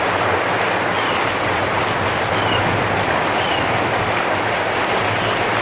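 Steady wash of calm seawater lapping around a wading angler, with three faint, short high chirps a second or so apart.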